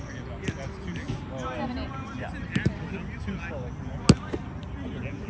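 A roundnet ball smacked once, sharply and loudly, about four seconds in. A few softer taps of the ball come earlier.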